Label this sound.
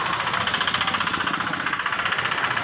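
motorcycle engine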